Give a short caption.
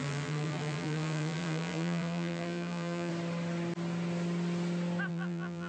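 Bush plane's piston engine and propeller running at high power in a static thrust test, pulling against a strap tied to a pickup truck.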